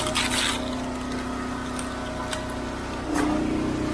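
Engine of a Wolfe Ridge hydraulic log splitter running steadily, its pitch stepping up and getting louder a little after three seconds in. A quick run of sharp cracks near the start, with a single click later, as the wood splits and pieces shift.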